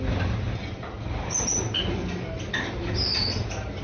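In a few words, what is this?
finch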